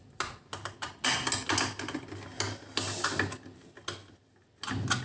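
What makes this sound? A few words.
screwdriver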